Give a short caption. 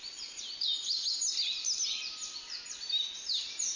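Forest chorus of dense, high-pitched chirping calls, many of them short downward-sliding chirps. The calls come in waves with short lulls between them.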